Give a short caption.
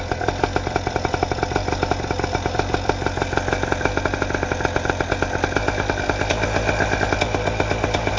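Paramotor engine and propeller running steadily, a fast even pulsing drone, just after starting.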